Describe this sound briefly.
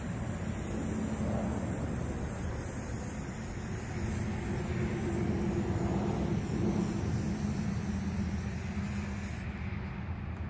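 Aerosol spray paint can hissing in long passes.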